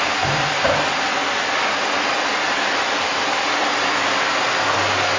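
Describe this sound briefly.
Canister vacuum cleaner running steadily with a constant whine.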